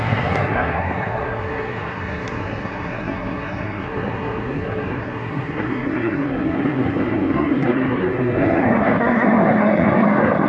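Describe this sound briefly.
Jet airliner flying overhead.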